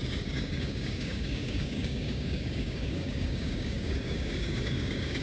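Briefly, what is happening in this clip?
Freight cars of a long Lake State Railway train rolling past at speed: a steady rumble of steel wheels on rail with clickety-clack over the rail joints.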